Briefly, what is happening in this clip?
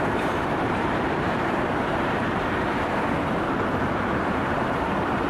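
Sky Fox news helicopter hovering, its rotor and turbine a steady drone mixed with road traffic noise.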